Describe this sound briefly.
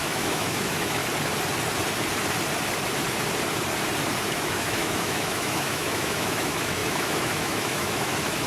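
Waterfall: falling water rushing steadily and evenly, with no change in level.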